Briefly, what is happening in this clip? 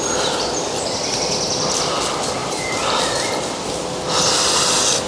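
Springer spaniel sniffing and snuffling through leaf litter.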